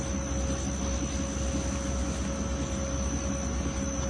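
Disc-type glass fiber chopping machine running steadily as it chops fiberglass roving fed in from bobbins. The sound is an even machine noise with a low hum and two constant whines, one mid-pitched and one high.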